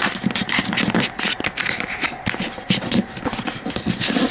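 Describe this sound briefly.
A sheet of paper being folded and creased by hand: crisp rustles and quick scrapes and taps.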